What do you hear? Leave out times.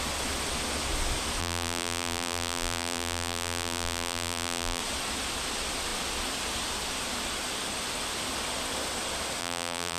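Steady rushing noise with no pitch.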